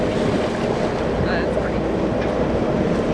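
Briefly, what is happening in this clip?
Boat engine running steadily with wind and choppy water against the hull.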